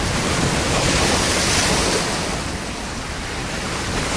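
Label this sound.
sea waves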